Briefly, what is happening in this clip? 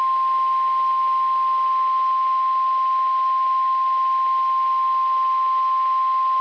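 Re-created NOAA Weather Radio emergency alert over a hiss of radio static.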